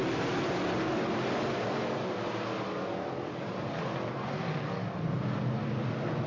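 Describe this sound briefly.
Engines of a pack of USRA Limited Modified dirt-track race cars, small-block V8s, running together.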